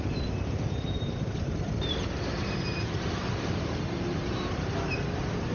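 Steady wind rush and low rumble on the microphone of a moving bicycle, with road and traffic noise. A few short high chirps sound now and then over it.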